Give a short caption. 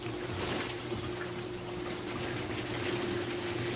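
Hot tub jets running: water churning and bubbling over the steady hum of the pump motor.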